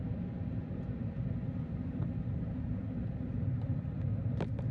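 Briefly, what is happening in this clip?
Airbus A380 cabin noise on approach: a steady low rumble of the engines and airflow heard inside the passenger cabin.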